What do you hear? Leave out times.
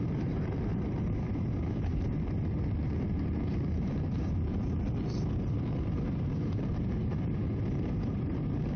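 Steady jet engine and airflow noise inside the cabin of an Airbus A319 climbing after takeoff, deep and unchanging.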